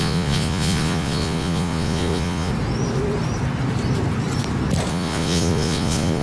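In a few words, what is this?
pigeon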